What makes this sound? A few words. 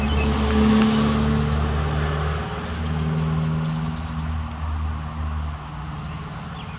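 vehicle engine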